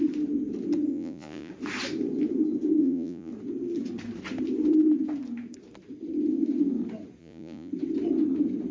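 King pigeons cooing: a run of low, throaty coos in phrases of about a second each, with short gaps between. A brief burst of rustling noise about one and a half seconds in.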